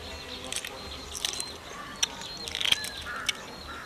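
Crackling and clicking of a steamed duck egg's shell as it is cracked and peeled away with the fingers, in short irregular bursts. Faint bird chirps in the background.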